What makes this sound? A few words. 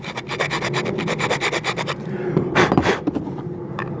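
wood rasp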